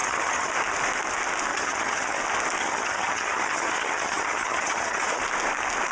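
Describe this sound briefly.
A large audience applauding, many hands clapping together at an even, sustained level.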